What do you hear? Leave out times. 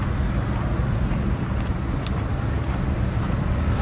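Street traffic noise with a steady low rumble.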